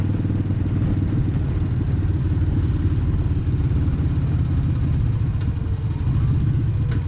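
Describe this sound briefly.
Harley-Davidson Sportster's air-cooled V-twin engine running steadily at cruising speed.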